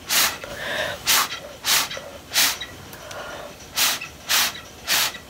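Breath blown through a drinking straw in eight short, sharp puffs, with softer breathing between them, pushing wet pour paint across a canvas.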